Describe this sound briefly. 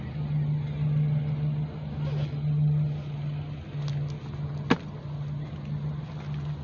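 A steady low engine hum holding one pitch.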